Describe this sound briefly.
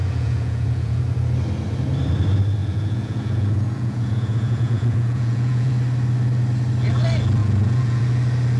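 Vehicle engine running at an unchanging speed: a loud, even, low drone with no revving.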